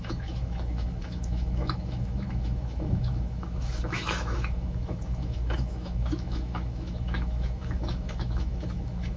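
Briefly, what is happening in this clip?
Biting and chewing of ripe cantaloupe close to the microphone, with many short scattered mouth clicks, over a steady low hum.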